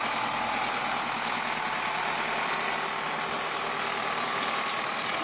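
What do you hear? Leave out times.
Zetor Proxima Power 120 tractor's diesel engine running steadily as it tows a ZREMB ZDH 300 road grader, with a steady scraping hiss of the grader's blades dragging over the gravel surface.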